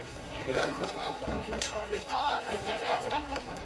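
Indistinct chatter of spectators near the microphone, with one voice raised higher about two and a half seconds in and a single sharp knock a little under two seconds in.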